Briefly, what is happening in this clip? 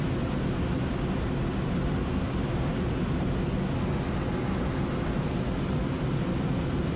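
Steady rushing airflow noise in the cockpit of a Schweizer SGS 2-32 glider in flight: a loud, even rush with no clear tones or breaks.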